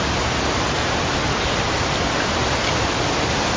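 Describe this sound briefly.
Steady outdoor background hiss with faint, scattered scratching of a puppy pawing and digging in dry garden soil.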